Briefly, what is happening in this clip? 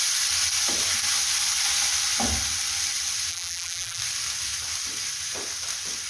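Dried omena (silver fish) sizzling as it fries in a pan with cooked tomatoes and spices, stirred with a wooden spoon that knocks and scrapes against the pan now and then.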